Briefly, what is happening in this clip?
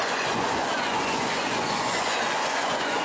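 Double-stack intermodal well cars passing at about 70 mph: a steady, loud rush of steel wheels on the rails, with a fast clickety-clack and now and then a brief wheel squeal.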